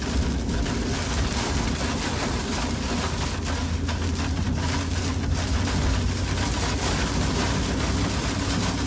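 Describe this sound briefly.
Steady cabin noise of a car driving on a rain-soaked road: a low road-and-engine rumble under the hiss of wet tyres and rain on the car.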